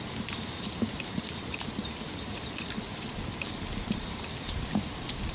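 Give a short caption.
Steady rain, with many individual drops striking a hard surface in short sharp ticks.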